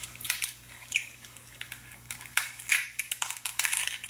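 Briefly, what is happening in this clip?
Close-miked chewing and wet, sticky mouth sounds of saucy seafood boil being eaten, with sharp crackles and smacks as the food is pulled apart by hand.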